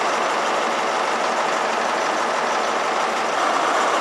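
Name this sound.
diesel locomotive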